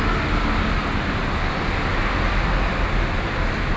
Xinsheng Rd., Taitung City - walking in the street
Walking on the street, Traffic Sound, Binaural recordings, Zoom H4n+ Soundman OKM II ( SoundMap2014016 -19)
Taitung City, Taitung County, Taiwan, 16 January 2014